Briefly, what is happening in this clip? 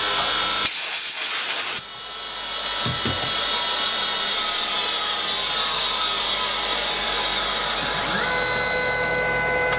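CNC milling machine spindle running with an end mill cutting a profile in a metal plate: a steady machine whine.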